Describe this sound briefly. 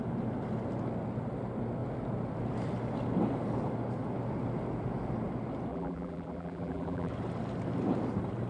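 Steady low drone of a passing ship's engines, with wind noise on the microphone and a few brief louder puffs.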